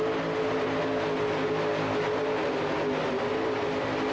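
Super modified Chevy S10 pulling truck's engine running hard at full load, holding one steady high pitch as it drags the pulling sled down the track.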